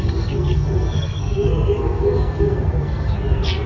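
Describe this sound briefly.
Outdoor ambience: small birds chirping here and there over a steady low rumble.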